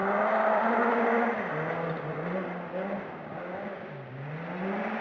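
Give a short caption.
Ford Fiesta R2 rally car's 1.6-litre four-cylinder engine revving hard on gravel, its pitch climbing and dropping again and again through gear changes and lifts.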